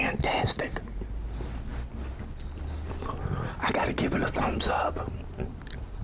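A man whispering in two short bursts, one at the start and one about four seconds in, with a quiet stretch between.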